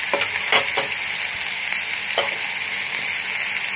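Chopped onion, capsicum, tomato and green chilli sizzling steadily in hot oil in a frying pan. A few short sharp clicks come in the first second and once more about two and a half seconds in.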